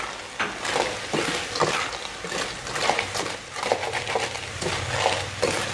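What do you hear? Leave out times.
Small freshwater clams stir-fried in a wok: the ladle scrapes and the shells clatter over a steady sizzle.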